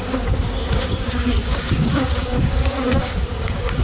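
Honeybees buzzing around the hive, with single bees flying close past the microphone, their hum briefly rising and falling in pitch about two and three seconds in.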